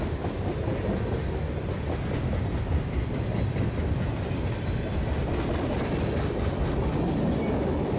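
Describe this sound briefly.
Freight cars of a mixed freight train (tank cars, hoppers, boxcars) rolling past close by, their steel wheels clacking steadily over the rail joints with a continuous loud rumble.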